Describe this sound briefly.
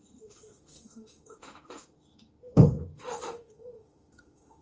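A dark fizzy drink is poured over ice in a plastic cup.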